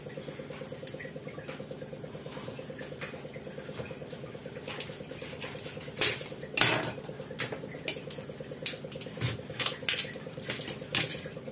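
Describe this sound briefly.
A knife cutting a cucumber and clinking against dishes.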